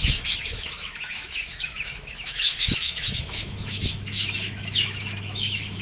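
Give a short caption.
A flock of budgerigars chattering and squawking without pause.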